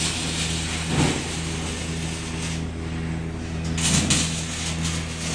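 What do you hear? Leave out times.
Steady electrical hum and cooling-fan drone of a 350LC CO2 MIG welding inverter switched on but idle, not welding. A few brief knocks or rubs break in at intervals.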